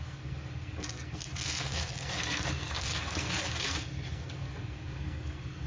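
Disposable plastic gloves crinkling and rustling as hands roll and handle stuffed grape leaves, loudest between about one and a half and three and a half seconds in, over a low steady hum.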